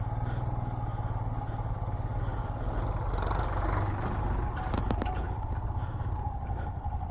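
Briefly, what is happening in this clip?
Motorcycle engine running at low speed while riding down a rough dirt track.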